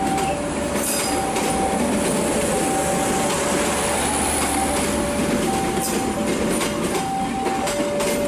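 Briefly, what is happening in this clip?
Passenger train coaches rolling past at a level crossing, wheels clattering over the rail joints.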